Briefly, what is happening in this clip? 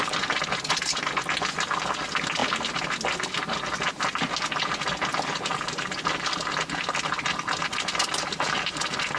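Steady rasping of potatoes being rubbed by hand over a homemade punched-tin grater, with scattered sharp clicks.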